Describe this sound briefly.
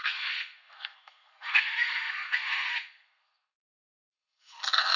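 Macaws squawking.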